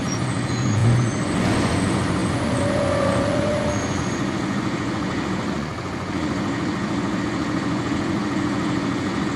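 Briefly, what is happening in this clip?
The Cummins ISC straight-six diesel of a 1999 NovaBus RTS transit bus, heard from inside the cabin, running steadily with an even drone.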